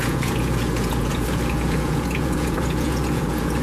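Tarot cards being handled: a few faint soft clicks as a card is drawn from the deck and laid onto the spread, over a steady low room hum.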